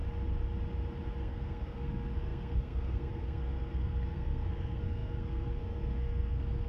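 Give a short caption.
Cabin noise inside a Japan Airlines Boeing 787-8 taxiing after landing.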